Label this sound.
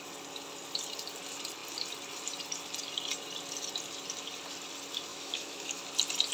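frying food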